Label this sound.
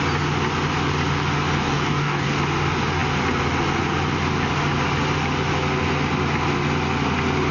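bulldozer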